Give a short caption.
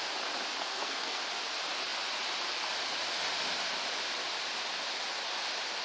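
Steady rush of white water from a brook cascading down rock slabs, with surf churning against the boulders at the shore.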